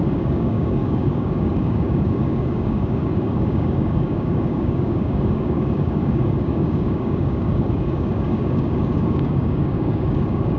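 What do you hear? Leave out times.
Jet airliner cabin noise in cruise flight: the steady, even rumble of engine and airflow noise heard from inside the passenger cabin.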